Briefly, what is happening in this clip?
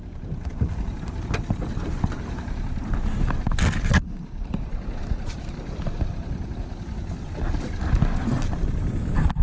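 Steady low rumble of wind buffeting an action camera's microphone on an open boat, with scattered knocks from handling.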